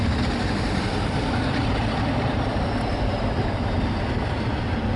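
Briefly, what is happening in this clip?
Class 47 diesel-electric locomotive passing close with a train of coaches, its engine running under power, with a faint high whine slowly falling in pitch.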